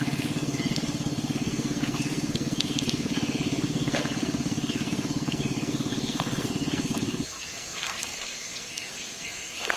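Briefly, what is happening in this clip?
Gentle water lapping over calm, shallow sea, with many small splashes and trickles over a steady high hiss.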